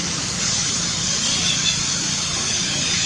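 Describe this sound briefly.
Steady outdoor background noise: a low, even hum under a faint hiss, with no distinct calls or knocks.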